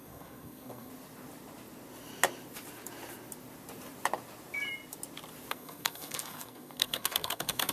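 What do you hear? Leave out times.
Typing on a computer keyboard: a few single key presses.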